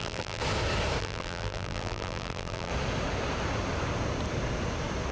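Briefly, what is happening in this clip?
Airbus A330-900neo's Rolls-Royce Trent 7000 turbofans at takeoff power as the airliner rolls down the runway and lifts off.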